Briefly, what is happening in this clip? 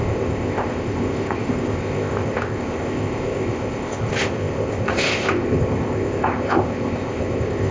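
Gas forge burner running with a steady roar while a steel sword blade is heated for hardening, with occasional light metallic clinks of the blade against the forge.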